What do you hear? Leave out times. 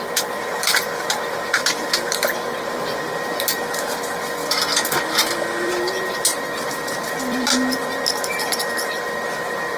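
Scattered sharp clicks and light taps of a ladle and other kitchen utensils against a ceramic baking dish, over a steady electrical hum.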